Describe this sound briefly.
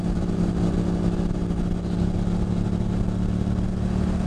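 Ducati Monster 620's air-cooled L-twin engine running steadily at cruising speed, heard from the rider's seat.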